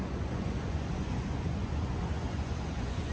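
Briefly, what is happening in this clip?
Rainy city street ambience: a steady hiss of rain and of traffic on wet roads.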